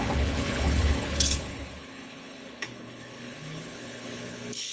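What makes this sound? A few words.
belt grinder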